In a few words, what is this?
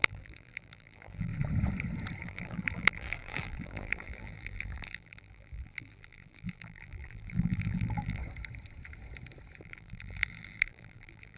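scuba regulator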